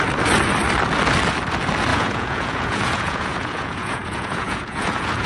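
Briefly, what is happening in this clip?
Wind buffeting the microphone: a steady rushing noise with a rumbling low end.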